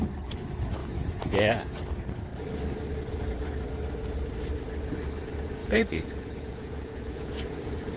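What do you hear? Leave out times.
Steady low rumble of machinery around a parked turboprop airliner on the apron, with wind on the microphone.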